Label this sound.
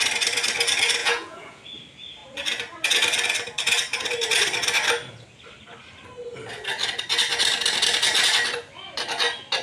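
scraping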